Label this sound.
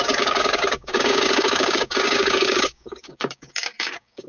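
hand saw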